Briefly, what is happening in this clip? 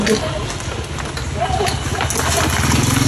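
A small underbone motorbike's engine running.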